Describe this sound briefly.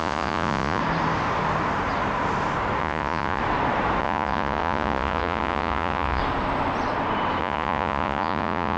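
Steady city road traffic.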